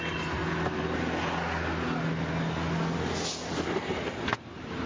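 Street traffic noise: a motor vehicle engine running close by with a steady low hum under general road noise, and a short hiss about three and a half seconds in.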